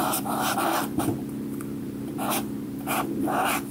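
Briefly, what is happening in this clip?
Felt-tip marker scratching across paper as Chinese characters and pinyin are written by hand.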